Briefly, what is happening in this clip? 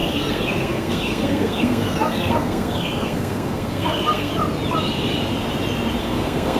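Small birds chirping.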